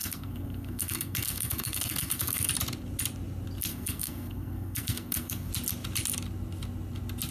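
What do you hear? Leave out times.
Typing on a Vortex Core compact mechanical keyboard with clicky Cherry MX Blue switches: quick runs of keystrokes broken by short pauses.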